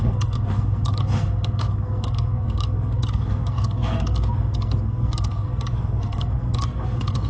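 Fingernails tapping and scratching on a hollow painted pumpkin decoration close to the microphone, quick irregular clicks several times a second. A steady low hum runs underneath.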